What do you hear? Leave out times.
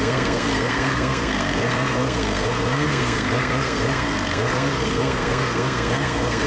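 Ski-Doo Freeride snowmobile's two-stroke engine running under varying throttle while riding, its pitch rising and falling over and over.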